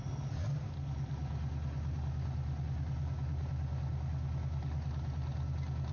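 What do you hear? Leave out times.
Drag-strip launch: a black pickup truck's V8 and another car idle loudly at the starting line.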